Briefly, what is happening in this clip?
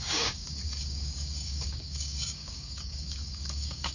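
A thin metal tool scraping and picking at rock and packed dirt while digging for Herkimer diamond crystals.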